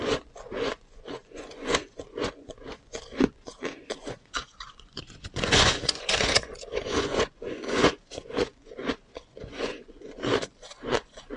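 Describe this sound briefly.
Close-miked biting and chewing of a block of soft shaved ice, dyed blue: a dense run of rapid crunches.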